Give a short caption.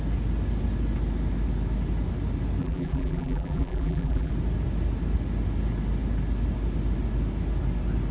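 Steady low roar in the cabin of an Embraer E195 jet in flight, from its wing-mounted GE CF34-10E turbofan and the air rushing past, heard at a window seat beside the engine.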